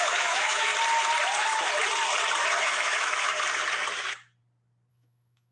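Recorded applause and cheering, dense clapping with wavering whoops over it, that cuts off abruptly about four seconds in.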